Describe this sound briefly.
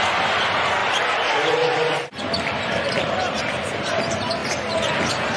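Arena sound of a live basketball game: a steady crowd hubbub with a basketball dribbling on the hardwood court and short sharp court sounds.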